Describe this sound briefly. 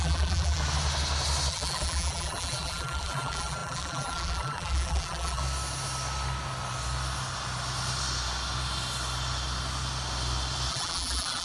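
Crop-dusting helicopter's engine and rotor running steadily, a low pulsing rumble with a faint high whine.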